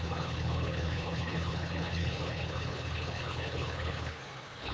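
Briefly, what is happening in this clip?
Caterpillar D6R XL bulldozer's diesel engine working under load, its pitch and power rising and falling as the throttle is worked, with a high whine that climbs and falls over it. The engine note drops off briefly several times.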